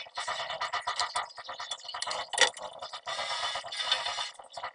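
Irregular clinking and clattering of hard objects, with louder knocks about two and four and a half seconds in.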